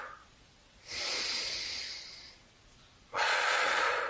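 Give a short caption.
A woman breathing audibly through a set of dumbbell lateral raises: four breaths, quieter inhales alternating with louder exhales timed to lifting the weights.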